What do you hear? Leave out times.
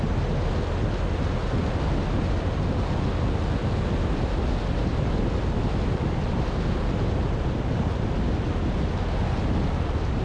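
Steady rushing noise of a car driving along a road, heaviest at the low end: wind blowing over the microphone mixed with road and engine noise.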